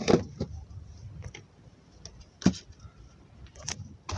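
Plastic container with a Hello Kitty lid being handled and set down on a shelf: several short knocks and clicks of hard plastic.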